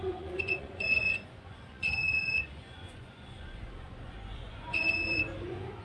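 Continuity buzzer of a Brother HD-390C analog multitester giving a string of short, high beeps at uneven intervals as the probes touch a component's leads. The beeping signals continuity across the leads: the component is shorted.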